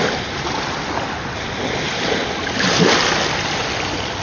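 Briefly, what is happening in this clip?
Small sea waves washing onto a shell-strewn sand beach.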